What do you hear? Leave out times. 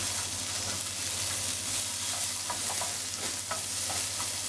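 Sliced wiener sausages and onion wedges sizzling steadily in a frying pan as they are stirred with cooking chopsticks.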